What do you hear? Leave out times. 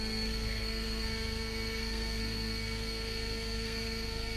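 Nitro RC helicopter's O.S. 50 SX Hyper two-stroke glow engine running, with a high rotor-gear whine.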